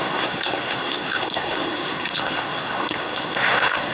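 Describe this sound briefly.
A man biting and chewing a crisp-fried masala chicken drumstick.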